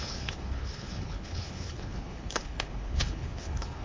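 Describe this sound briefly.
A paper strip being folded and creased by hand into triangles.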